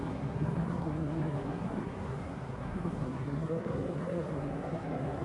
Largo dos Jerónimos, Lisboa, Portugal - Mosteiro dos Jerónimos
Sound of tourists in upper cloister of St Jerome's Monastery in Lisbon. Recorded with a handheld Tascam Dr-05